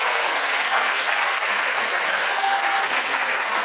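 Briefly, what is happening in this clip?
Studio audience applauding, a loud, continuous burst of clapping that holds steady throughout.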